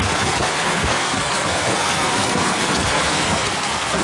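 Hailstorm with heavy rain pelting the ground: a steady, dense hiss dotted with small sharp ticks of hailstones striking.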